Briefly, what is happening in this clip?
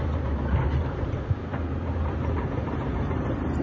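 Heavy diesel earthmoving machinery running steadily under load.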